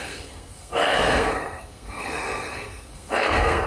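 A man breathing hard while hiking uphill: three heavy, noisy breaths about a second apart, the first and last the loudest.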